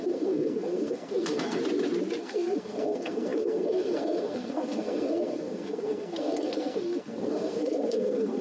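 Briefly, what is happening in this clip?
A flock of domestic pigeons cooing continuously, many voices overlapping.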